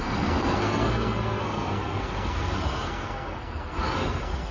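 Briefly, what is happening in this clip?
Mack LEU garbage truck with a Heil Half/Pack front-loader body, its diesel engine rumbling steadily under repeated clanks and knocks.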